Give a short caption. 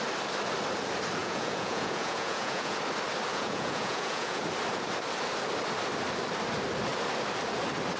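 Floodwater pouring over a low dam and rushing through an ice-choked river: a loud, steady roar of white water.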